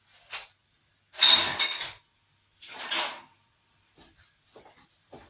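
Kitchen cookware clattering as a small stainless saucepan and a mesh strainer are fetched: a light click, then two loud rattling bursts about one and a half and three seconds in, with a few faint knocks after.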